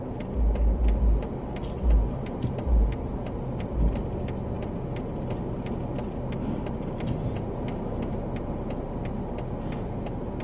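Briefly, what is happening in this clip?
Car driving, heard from inside the cabin.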